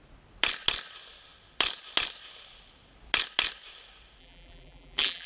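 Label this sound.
handgun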